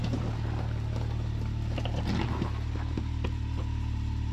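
Side-by-side UTV engine running at a steady low idle, with a few light knocks over it.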